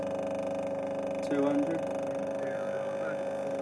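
A small subwoofer submerged in a bowl of water, driven hard with a steady tone, giving a constant buzzing hum at one unchanging pitch.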